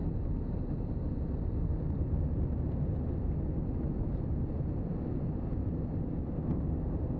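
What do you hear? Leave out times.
Jet airliner engines at takeoff power heard from inside the passenger cabin: a loud, steady rush with a faint whine through the takeoff roll and climb-out.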